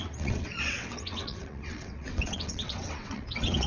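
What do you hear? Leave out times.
European goldfinches chirping at a nest with nestlings: scattered short, high, quiet chirps, a few of them sweeping down in pitch, over a faint low rumble.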